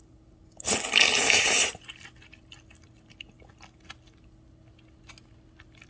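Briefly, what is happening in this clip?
Eating sounds of udon noodle soup.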